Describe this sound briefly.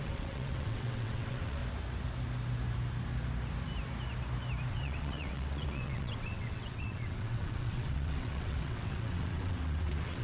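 Steady low outdoor rumble of distant road traffic with a faint steady hum.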